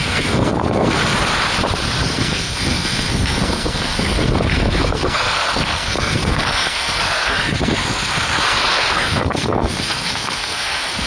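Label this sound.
wind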